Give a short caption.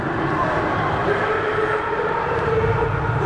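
Loud echoing arena din, with a long, drawn-out voice wavering in pitch over it.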